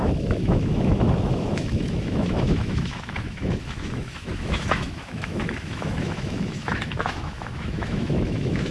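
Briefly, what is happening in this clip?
2017 Scott Gambler 720 downhill mountain bike descending a rocky, rooty dirt trail, heard from a helmet camera. Tyres grind over dirt and rock, the bike knocks and rattles over the bumps, and wind rushes over the microphone.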